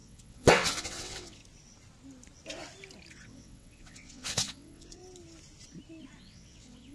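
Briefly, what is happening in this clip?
Hands washing raw rohu fish pieces in a steel bowl of water: water sloshing and dripping.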